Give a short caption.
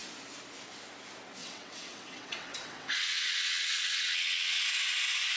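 Compressed air hissing out of a pneumatic tofu press as its valve is opened and the pressing plate lifts off the moulds, releasing the press.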